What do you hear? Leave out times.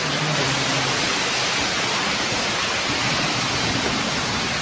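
Steady rushing hiss of water running through a limestone cave.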